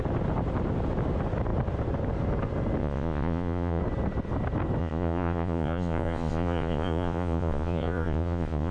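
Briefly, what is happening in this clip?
Wind buffeting the microphone aboard an open fishing boat on choppy water.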